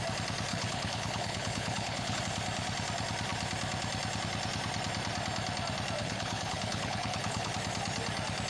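A boat's engine running at idle: a steady, rapid, even chugging that does not change.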